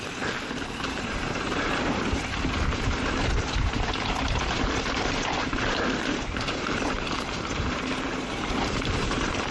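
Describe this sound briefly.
Mountain bike riding fast down a dry dirt and gravel trail, heard from a camera mounted on the bike: the tyres crunch over dirt and loose stones, frequent knocks and rattles come as the bike hits bumps, and wind rumbles on the microphone.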